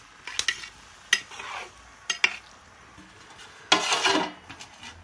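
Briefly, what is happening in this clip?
Perforated metal ladle scraping and knocking against a large metal cooking pot as a thick curry is stirred, in scattered irregular strokes.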